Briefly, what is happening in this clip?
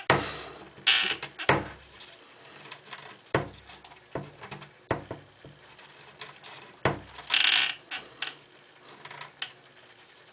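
Hamster's claws scratching and scrabbling at the bottom of a wooden closet door, in short irregular scrapes and taps.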